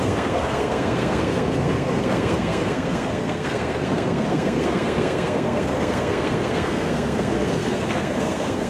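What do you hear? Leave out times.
Freight cars of a mixed freight train, mostly covered hoppers, rolling past close by: a steady, loud rumble of steel wheels on rail, with faint repeated clicks as the wheels pass over the rail joints.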